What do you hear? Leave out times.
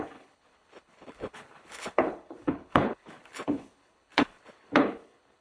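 Wooden knocks and clatter as a plywood board is lifted off and wooden strips and wedges are pulled out of the frame around an end-grain oak and ash panel glue-up. A few separate knocks come first.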